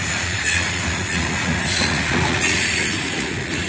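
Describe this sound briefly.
Loaded coal hopper cars of a freight train rolling past at close range: a steady, loud rumble of steel wheels on the rail with a hiss over it.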